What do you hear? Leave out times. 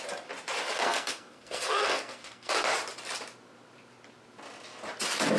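A small knife slitting packing tape on a foam shipping box in a few short scraping strokes. After a short pause, the foam lid is pulled off, with a longer rubbing, squeaky scrape of foam on foam.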